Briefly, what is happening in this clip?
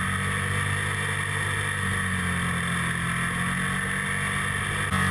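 Motorcycle engine running at speed, heard on board the bike, its pitch drifting slowly up and down through the corners.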